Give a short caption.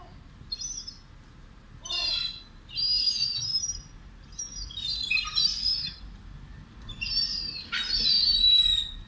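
A flock of gulls squabbling over bread, giving short, high-pitched calls in quick succession, often overlapping, a dozen or so over the stretch.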